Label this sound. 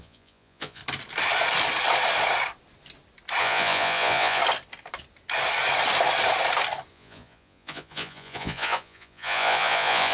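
toy track motor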